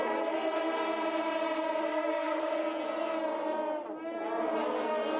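A group of shaojiao, long straight brass temple horns, blowing together in a long sustained blast of several overlapping tones. The blast breaks off about four seconds in and starts again.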